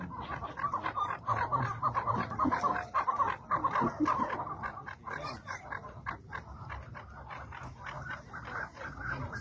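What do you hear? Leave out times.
Chukar partridges calling.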